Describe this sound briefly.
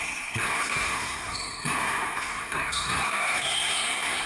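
Squash rally in an enclosed court.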